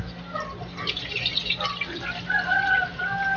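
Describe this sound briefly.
Hands swishing and rubbing raw rice in water inside an aluminium rice-cooker pot, with small splashes and drips.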